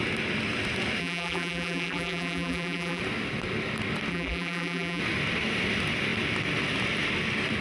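Ground firework fountain (Triplex TXF566 'Rain') burning with a steady hiss as it sprays sparks, broken by three sharp cracks, the loudest about three and a half seconds in.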